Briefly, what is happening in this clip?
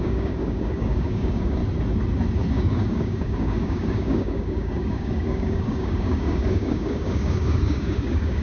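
Freight cars of a mixed train rolling past on the rails: a steady, heavy rumble that keeps an even level throughout.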